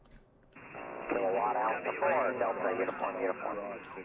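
A man's voice answering over a 40-metre single-sideband amateur radio receiver, narrow and tinny with atmospheric band noise under it, starting just under a second in after a brief quiet.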